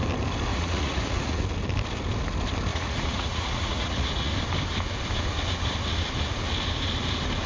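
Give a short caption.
Loud, steady rush of freefall wind on the camera microphone, strongest in the low end.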